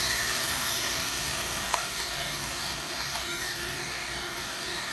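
Pump of a reverse-osmosis membrane cleaning machine running steadily, circulating water through the membrane, with a faint hum under it. There is one sharp click about two seconds in.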